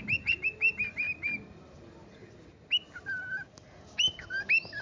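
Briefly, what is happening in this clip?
Lutino cockatiel singing.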